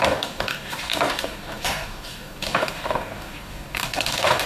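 Hand-held tin opener clamped on a food tin, cranked round by hand. Its cutting wheel makes short bursts of small metallic clicks and ticks a second or so apart, the loudest burst near the end.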